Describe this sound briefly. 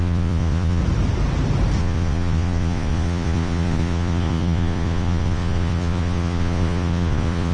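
Steady road traffic on a busy city street.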